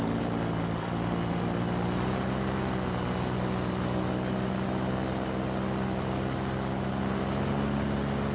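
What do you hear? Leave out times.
Engine and pusher propeller of a Eurofly Snake Trike microlight running steadily.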